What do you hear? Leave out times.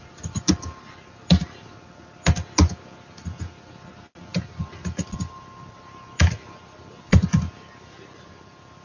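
Keys being typed slowly on a computer keyboard: single sharp taps and quick pairs at uneven spacing, with short pauses between bursts.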